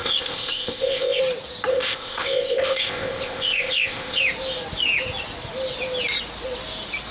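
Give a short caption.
Chickens clucking and small birds chirping over and over.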